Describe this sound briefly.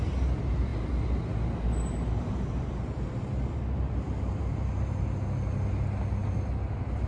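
Road traffic going by on a city street, a steady rumble of engines and tyres. One vehicle passes close.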